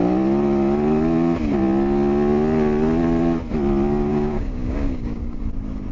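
Yamaha YZ250FX dirt bike's single-cylinder four-stroke engine pulling under load on a trail ride, its note climbing and then dropping back several times, about every one to two seconds, as the throttle is rolled on and off.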